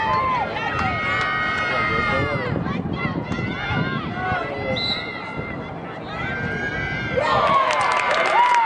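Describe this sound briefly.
Several voices shouting and calling out over one another during play in a women's lacrosse game.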